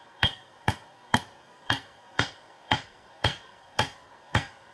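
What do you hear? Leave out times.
Machete blade striking wood.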